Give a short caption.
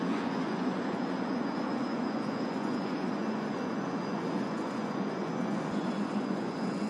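Concrete mixer truck and hydraulic excavator running together at a concrete pour, giving a steady, even machinery rumble.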